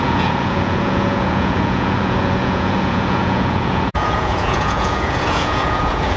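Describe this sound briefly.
Diesel engines of heavy machinery running steadily.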